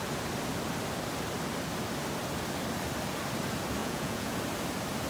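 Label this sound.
river rapids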